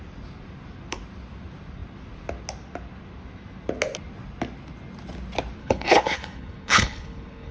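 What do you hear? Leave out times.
Hands handling food containers: scattered small clicks and taps as a silicone stretch lid is pulled over the rim of an open tin can.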